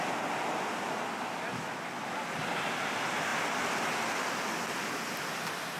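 Ocean surf breaking and washing up a sandy beach: a steady rush of noise that swells about halfway through and falls away near the end.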